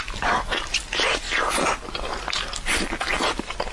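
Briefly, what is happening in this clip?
Close-miked eating of spicy beef knee bone: quick, irregular biting, crunching and chewing of gristly cartilage and tendon, in footage sped up to double speed.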